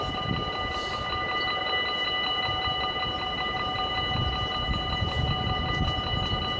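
Dutch level-crossing warning bell ringing in a rapid, even pattern that does not let up, the signal that the crossing is closing for an approaching train while the half barriers come down.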